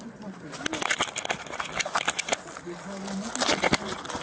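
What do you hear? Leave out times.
Scattered clicks, knocks and rustling from an officer's gear and clothing handling close to a body-worn camera's microphone, with muffled voices in the background.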